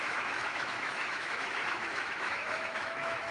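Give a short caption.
Concert audience applauding a school band.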